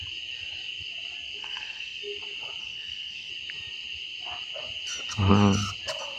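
Steady night insect chorus, a constant high-pitched trill, with a brief low human voice about five seconds in.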